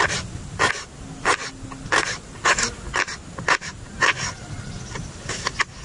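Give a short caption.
Kitchen knife cutting small onions on a wooden cutting board.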